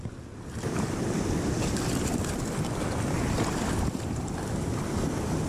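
Surf washing and churning over rocks, with wind buffeting the microphone.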